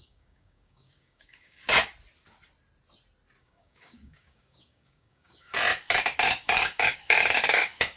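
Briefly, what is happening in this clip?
Packing tape pulled off a handheld tape dispenser in three long, crackling rips while it is wound around a plastic grow bag.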